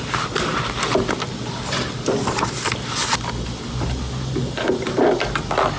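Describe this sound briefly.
Papers being gathered and a canvas tote bag being packed on a wooden desk: irregular paper rustling, soft handling noises and knocks.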